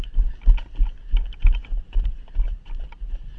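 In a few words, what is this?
footsteps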